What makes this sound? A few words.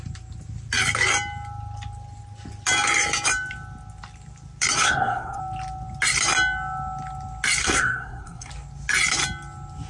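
cookware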